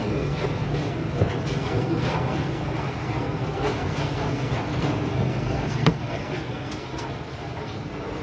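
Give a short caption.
Busy street-stall ambience.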